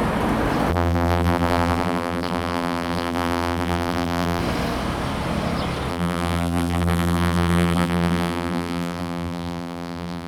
文正國小, 雲林縣水林鄉 - At the entrance of the primary school
Small village, At the entrance of the primary school, Traffic sound, Environmental sound
Zoom H2n MS +XY